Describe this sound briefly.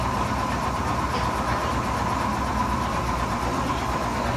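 Laser engraving machine running while it etches a glass whiskey bottle.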